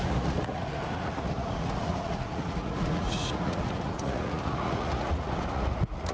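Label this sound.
car interior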